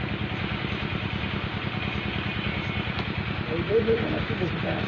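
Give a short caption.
An engine running steadily, with an even, fast-pulsing sound.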